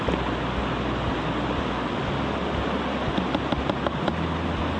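A fast mountain creek rushing over rocks, a steady water noise, with a few faint small clicks in the second half.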